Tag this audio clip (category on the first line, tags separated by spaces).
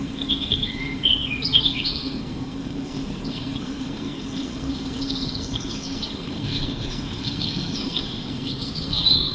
Soundscapes > Nature
natural-soundscape nature sound-installation soundscape raspberry-pi modified-soundscape Dendrophone field-recording alice-holt-forest artistic-intervention data-to-sound phenological-recording weather-data